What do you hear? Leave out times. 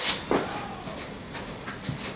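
A person getting up out of an office chair and moving away.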